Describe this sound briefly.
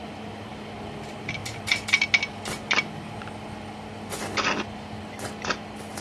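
Stick electrode on a Smarter TIG-180S inverter welder at 90 amps being struck against steel.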